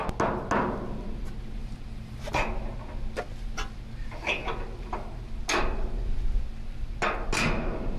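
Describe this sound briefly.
A pickup engine runs low under metal-on-metal clanking from a gooseneck trailer hitch and steel stock trailer being coupled.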